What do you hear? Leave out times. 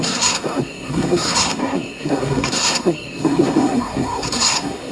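Motor-driven engraving machine cutting a date into the inside of a metal quaich. Its drive motors whine in short tones that jump from pitch to pitch as the cutter moves.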